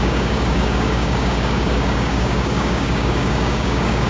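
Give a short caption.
Steady mechanical running hum of a home-built flywheel-and-crankshaft machine driven by an electric motor.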